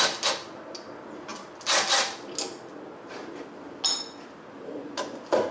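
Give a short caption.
Scattered metallic clinks, knocks and scrapes of hand tools and engine parts as the air cleaner cover and filter are taken off a lawn mower engine.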